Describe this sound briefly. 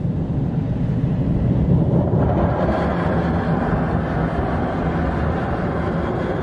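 High-pressure rocker panel blasters of a Kärcher Opti Wash 8000 in-bay automatic car wash spraying water against the lower sides of the car, heard from inside the cabin.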